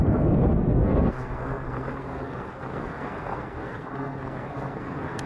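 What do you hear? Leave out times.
Electric mountain bike being ridden on a gravel road: tyre noise and wind on the microphone.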